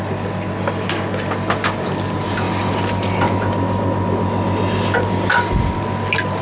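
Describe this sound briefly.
Aquarium water dripping and trickling, a tank on a continuous auto water change system, with scattered drips over a steady low hum.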